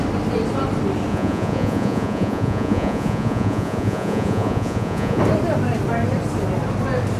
Baltijaam market refrigerators, Tallinn
refrigerator noises in the baltijaam market
Tallinn, Estonia, 19 April 2011